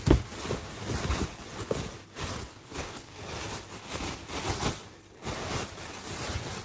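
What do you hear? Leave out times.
Thin white plastic bag crinkling and rustling as it is pulled open and handled.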